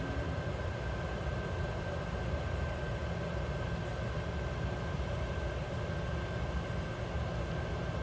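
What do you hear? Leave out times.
Pet drying cabinet's blower running steadily, a loud rush with a steady high whine, while a wet dog dries inside.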